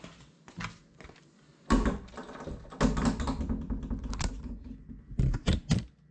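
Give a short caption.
Small FPV drone breaking loose and tumbling to the floor after a crash.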